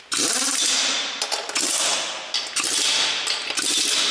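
Pneumatic impact wrench running in about four short bursts, each starting sharply, with the rattle of its hammer mechanism as it runs car wheel lug nuts down lightly.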